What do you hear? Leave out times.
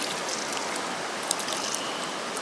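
Shallow stream running steadily over stones.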